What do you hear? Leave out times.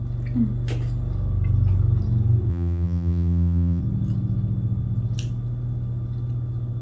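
Metal knife and fork clicking against a plate while cutting through a stack of pancakes.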